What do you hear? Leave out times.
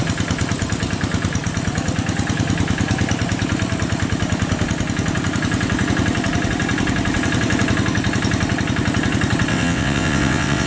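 Two-wheel hand tractor's single-cylinder diesel engine running steadily with a fast, even beat as it pulls a plow through a wet rice field.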